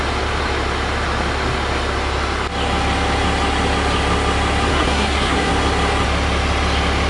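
Engine of a truck-mounted crane running steadily while the boom lowers a load, a constant low hum.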